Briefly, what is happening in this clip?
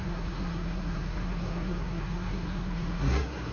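A bulldozer's diesel engine idling steadily with an even low pulse.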